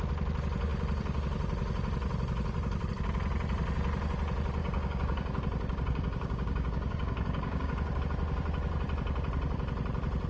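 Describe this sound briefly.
Two-stroke diesel engine of a Holder single-axle tractor running steadily throughout.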